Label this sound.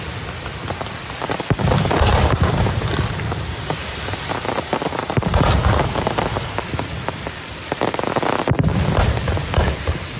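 fireworks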